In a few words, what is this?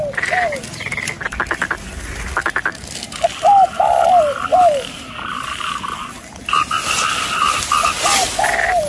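frog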